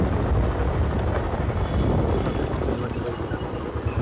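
Heavy wind rumble on the microphone from a moving vehicle, with engine and road noise underneath.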